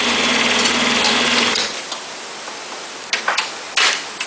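Excalibur scroll saw running with a steady hum, then shut off just under two seconds in as the cut is finished. After it, a few light clicks and one sharp knock about four seconds in.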